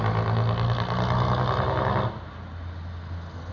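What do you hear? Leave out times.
FNM truck's diesel engine accelerating hard as the truck passes and pulls away.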